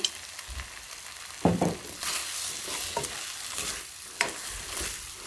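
Potatoes, pork and vegetables in thick jjajang sauce sizzling in a hot pan while a spatula stirs and tosses them, scraping against the pan several times. Sesame oil has just been drizzled in at this final stage of cooking.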